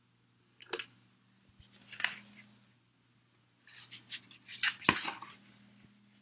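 Stiff cardboard pages of a board book handled and turned: a few faint clicks, then a brief cluster of clicks and rustling about four and a half seconds in.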